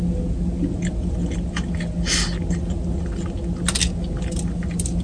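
A person chewing a mouthful of chicken biscuit with the mouth closed: soft, irregular, wet mouth clicks and smacks, over a steady low hum.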